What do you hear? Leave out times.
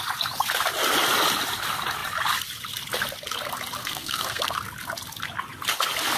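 Water splashing and sloshing, rising and falling in uneven surges.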